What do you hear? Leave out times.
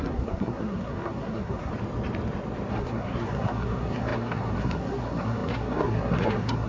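JCB backhoe loader's diesel engine running while the backhoe arm digs, its pitch rising and falling in spells as the hydraulics take load. Scattered knocks and clacks of the steel bucket striking and scraping rocks and rubble come through.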